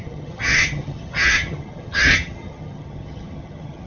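An incoming-call signal: four short, noisy buzzes, evenly spaced about three-quarters of a second apart.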